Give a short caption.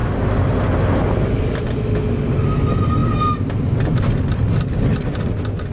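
Steady road and engine rumble heard from inside a moving road vehicle, with frequent small clicks and rattles.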